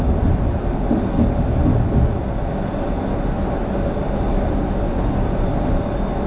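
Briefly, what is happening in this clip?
Low-floor light-rail tram running along the track, heard from inside the rear cab: a steady low rumble of wheels on rail with a faint high steady whine.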